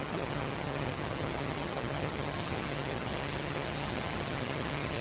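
Ocean waves breaking and washing steadily on the shore, with wind rumbling on the microphone.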